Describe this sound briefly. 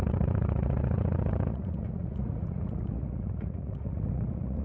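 Harley-Davidson Fat Boy S's Screamin' Eagle Twin Cam 110 V-twin running through a Kesstech valved exhaust at a steady engine speed.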